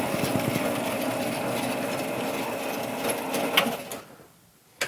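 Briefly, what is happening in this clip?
Chalk writing on a blackboard.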